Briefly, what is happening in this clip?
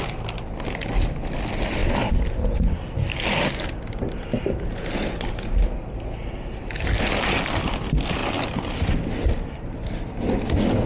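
Unpacking noise: foam packing inserts scraping against cardboard and the battery's plastic wrap rustling, in several swishes, with a few dull thumps as the heavy battery is shifted and lifted out of its box.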